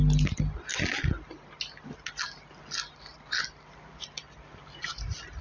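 Close-miked biting and chewing of raw cha-om shoots: a run of short crunches and clicks at irregular intervals. It is loudest in the first second and a half, where a louder low sound also comes about a quarter second in.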